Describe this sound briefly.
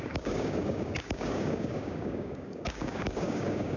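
Tiger Frenzy 320-shot consumer fireworks cake firing shot after shot without pause.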